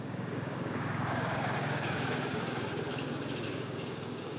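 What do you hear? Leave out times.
A motor vehicle passing off-camera.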